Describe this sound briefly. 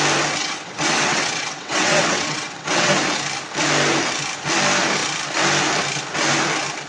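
The two electric vibrator motors of a concrete block press run together, one on the tamper head and one under the mould.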